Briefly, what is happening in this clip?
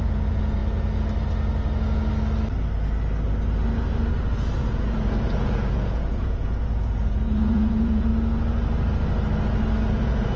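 Kenworth K200 cab-over truck's Cummins diesel engine running as the truck drives through town, heard from inside the cab, its note shifting in steps as it slows for and pulls away from roundabouts.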